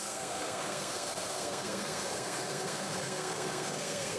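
Large belt sander (linisher) running steadily while the flange of a welded stainless steel turbo manifold is held flat against its abrasive belt, grinding the flange face true after welding.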